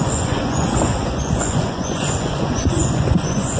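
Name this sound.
forest ambience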